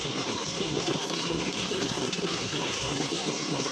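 Small waterfall on a rocky brook splashing steadily into a pool below.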